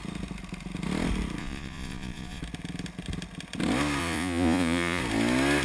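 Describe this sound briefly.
Yamaha YZ250F dirt bike's single-cylinder four-stroke engine under riding load, revving up and down again and again as the throttle is worked through the sand.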